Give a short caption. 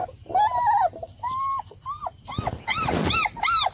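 Several puppies whining and yelping in high, overlapping cries, almost without pause, while they try to climb a wall to get out.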